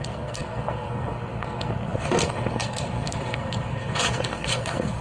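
Dogs moving about on a wood floor and rug: scattered light clicks and ticks, with one short, much louder sound about two seconds in.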